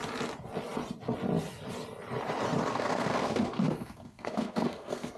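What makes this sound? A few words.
heat gun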